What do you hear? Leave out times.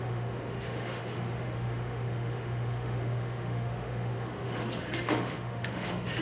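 Metal spatulas scraping and tapping on the steel cold plate of a rolled ice cream machine.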